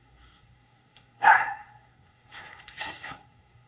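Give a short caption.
A dog barking.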